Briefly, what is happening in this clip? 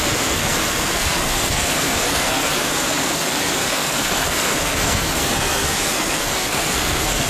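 Rushing water of a waterfall and the cascading rocky stream below it, a steady, unbroken rush of white water.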